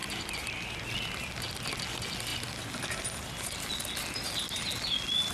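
Small birds chirping in the background in short twittering phrases, busier in the second half, with scattered faint clicks.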